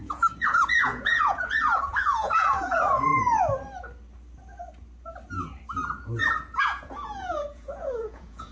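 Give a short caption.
Four-week-old flat-coated retriever puppies whining and yelping in runs of short, high cries that fall in pitch.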